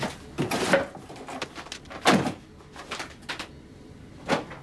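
Things being handled and moved about in a cardboard box: a series of separate knocks, scrapes and rustles, the loudest a little after two seconds in.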